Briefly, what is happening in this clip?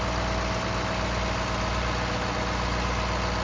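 Marine inline diesel engine running steadily at a constant speed, heard close up in the boat's engine room: an even low drone that holds without change.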